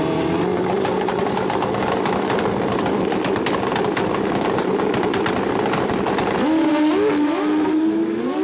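Two Pro Street drag bikes' inline-four engines held at steady high revs on the starting line with a rapid crackle, then launching about six and a half seconds in: the engine pitch climbs hard, dropping back at each gear shift.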